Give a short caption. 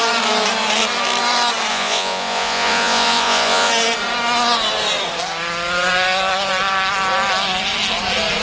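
Several 125 cc two-stroke racing kart engines at high revs as karts pass, several overlapping pitches rising and falling.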